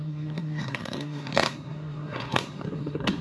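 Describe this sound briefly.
A stiff brush scrubbing a slipper lobster's shell in quick, dense strokes.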